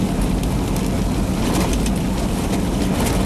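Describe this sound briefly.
Steady engine and road drone inside a moving vehicle driving through a severe thunderstorm, with heavy low wind rumble and scattered sharp ticks of rain and debris striking the car.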